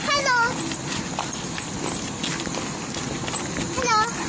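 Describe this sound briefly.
Garden hose spraying water onto a wet concrete floor.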